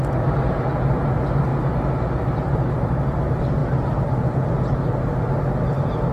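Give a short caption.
Steady low hum of the passing container ship MSC Quitterie, with short bird calls scattered over it.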